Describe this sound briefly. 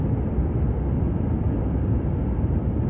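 Steady low rumble of an H5-series Shinkansen running at speed, heard inside the passenger cabin: wheel and track noise with airflow, even throughout.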